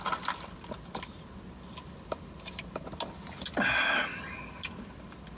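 Soda being sipped through a plastic straw from a fountain cup: quiet swallowing and small mouth and cup clicks, with one louder breathy sound about three and a half seconds in.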